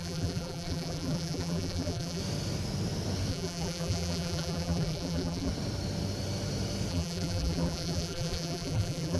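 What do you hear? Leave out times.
Cessna 182's piston engine and propeller heard from inside the cabin on final approach, a steady drone.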